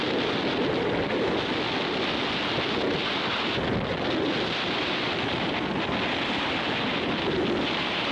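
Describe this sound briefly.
Steady wind rushing over the microphone on a ship's open deck, with the sea's wash underneath.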